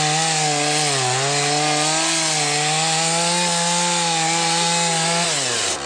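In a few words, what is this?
chainsaw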